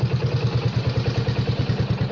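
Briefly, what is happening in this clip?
Yamaha Jupiter MX's 135 cc liquid-cooled single-cylinder four-stroke engine idling steadily on its stand, with a quick, even exhaust beat.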